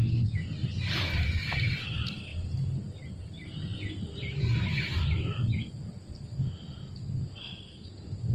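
Birds chirping with short scattered calls over a steady low rumble.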